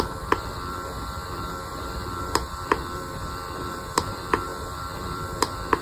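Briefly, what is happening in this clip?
Cordless roller neck massager pillow running with a faint, steady motor hum as its massage rollers turn.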